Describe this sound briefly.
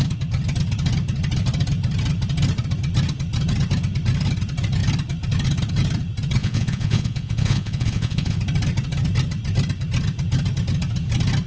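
A Chevy 5.3 L LM7 V8 swapped into a Dodge Dakota, running rough and loping at idle despite a stock camshaft: a steady, low engine rumble. The rough running is put down to an unadjusted idle screw on the throttle body and a MAP sensor not yet hooked up to the Holley Terminator X ECU.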